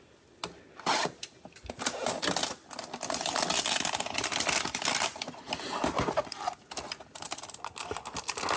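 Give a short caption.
Crinkling and tearing of trading-card packaging: a cardboard hanger box being opened and the clear plastic bag of cards inside pulled open.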